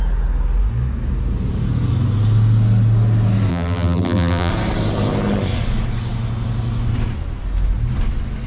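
A 454 big-block V8 (7.4 litres) in a 1989 Winnebago motorhome on a Chevy P30 chassis, heard from inside the cab while driving. It pulls away about a second in and gets louder for a few seconds as it accelerates, then settles to steady running.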